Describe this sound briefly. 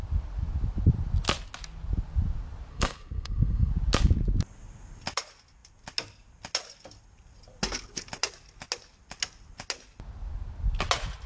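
Daisy Model 74 CO2 BB rifle firing a long string of sharp cracks.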